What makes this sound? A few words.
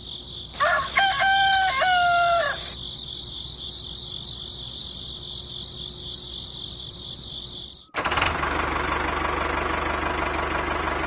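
rooster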